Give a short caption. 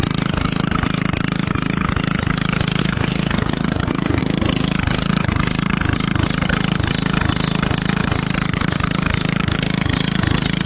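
Briggs & Stratton engine on a Sears garden tractor running steadily while the tractor is driven. It exhausts through a short makeshift pipe, under the 12 inches Briggs asks for, which leaves it loud.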